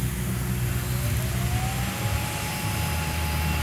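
Steady low hum and rumble while a TIG arc tacks a socket olet onto a steel pipe, with a faint whine that rises in pitch about a second in and then holds steady.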